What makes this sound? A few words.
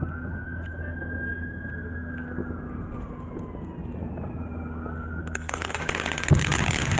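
firework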